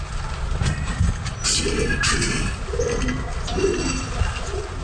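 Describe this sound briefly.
A woman's voice muffled by a cloth gag over her mouth, coming out as low, wordless mumbling and humming in irregular bursts. Short noisy rustles of the cloth come in several times.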